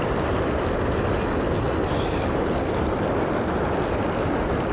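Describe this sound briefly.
Steady rush of river current.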